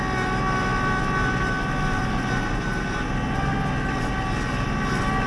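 Kubota LX2610 compact tractor's three-cylinder diesel engine running steadily as the tractor moves off.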